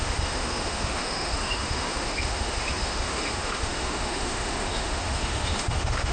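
Steady, high-pitched chorus of night insects such as crickets, with a faint low rumble underneath that swells briefly about five and a half seconds in.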